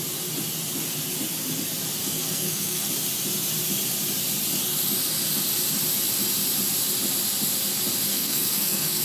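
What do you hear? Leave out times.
Steady hiss of cold helium gas venting at the service turret of a GE 1.5 T MRI magnet as the magnet is ramped up, with a low flutter underneath.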